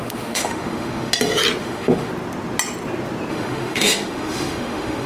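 Stainless-steel kitchen vessels and a serving spoon clinking and knocking: several separate, irregularly spaced clatters over a steady background hiss.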